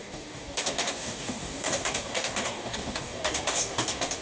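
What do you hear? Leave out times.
Electric multiple-unit local train passing close by.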